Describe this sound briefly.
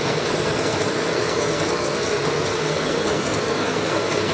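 Old horizontal thread-cutting machine running steadily, its motor and spindle turning as the tool cuts a thread in a vise-held part under coolant.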